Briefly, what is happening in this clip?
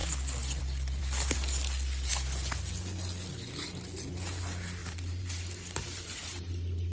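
Close-up rustling of wild garlic (ramsons) leaves.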